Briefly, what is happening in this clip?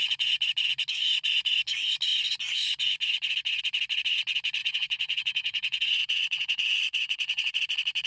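Kingfisher nestlings begging for food, a loud, continuous rasping buzz made of very rapid pulses that never lets up.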